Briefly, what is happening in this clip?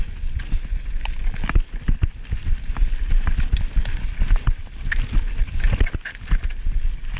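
Mountain bike ridden fast down a dirt forest trail: a continuous low rumble from the tyres and ground, with frequent irregular knocks and rattles from the bike as it hits bumps.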